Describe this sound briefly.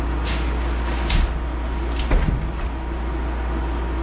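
Scattered knocks and clicks of an entry door being worked into its opening, over a steady low mechanical hum.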